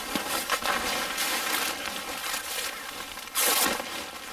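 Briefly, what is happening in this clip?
A reflector tarp with a silver side being unfolded and shaken out, crinkling and rustling in repeated loud bursts.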